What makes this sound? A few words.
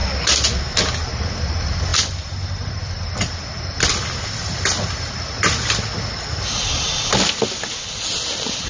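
tool strikes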